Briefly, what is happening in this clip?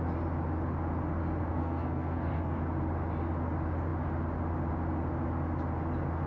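Boeing 737 cabin noise in flight: the engines and the rushing airflow make a steady loud drone with a strong low hum and a couple of steady higher tones, unchanging throughout.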